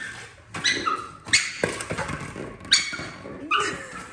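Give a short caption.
Staffordshire Bull Terrier 'talking' excitedly to her ball.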